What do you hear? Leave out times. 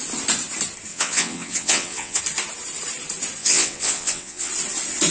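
Shiny gold gift wrap crinkling and tearing in irregular crackles as hands pull it open on a box.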